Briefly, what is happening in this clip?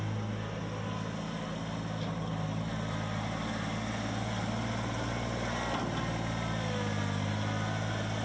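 Kubota BX25D compact tractor's three-cylinder diesel engine running steadily while the tractor drives.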